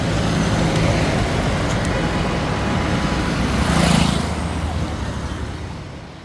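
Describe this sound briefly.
A convoy of cars, vans and motorcycles driving past on a highway: a steady engine and tyre noise that swells as each vehicle goes by.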